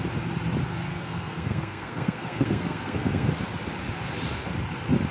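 Marker writing on a whiteboard: short, irregular strokes over a steady low background rumble.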